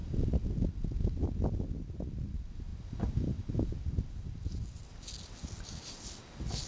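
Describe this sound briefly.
Low thumps and rustling from a hand-held camera being handled as the finder crouches.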